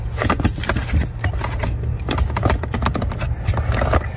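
A plastic-framed cabin air filter being pushed and slid into the plastic filter housing of a Tesla Model 3. It makes a string of short, irregular scrapes and clicks over a steady low rumble.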